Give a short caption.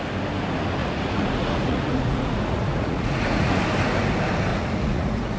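Surf washing onto a beach.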